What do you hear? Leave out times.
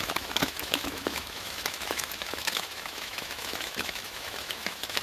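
Rain falling on forest foliage: a steady patter of many scattered drops.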